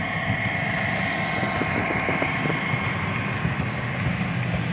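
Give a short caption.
00 gauge model trains running past on the layout track: a steady high motor whine over the rumble of wheels on the rails.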